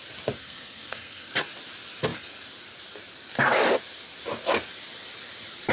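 Rubber-soled high-top sneakers shifting on the weathered wooden planks of a picnic bench: a handful of short knocks and, about three seconds in, one longer scuff.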